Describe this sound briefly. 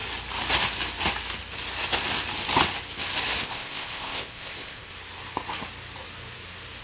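Plastic packaging crinkling and rustling as shoes are handled in a cardboard box, with a few sharp knocks.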